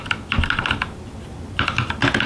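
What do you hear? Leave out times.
Fast, continuous typing on a custom 60% mechanical keyboard with NovelKeys x Kailh Cream linear switches, an aluminium plate and a bamboo case: a steady stream of key clacks with a few short pauses.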